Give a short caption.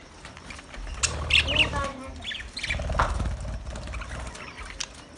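A flock of budgerigars chirping and chattering in an aviary, with flurries of wing flapping as birds flutter about.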